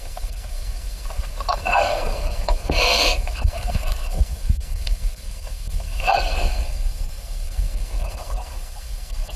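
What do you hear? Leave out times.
Kayak moving on the water under paddle: a steady low rumble with dull thumps from the hull, and a few brief splashes of water.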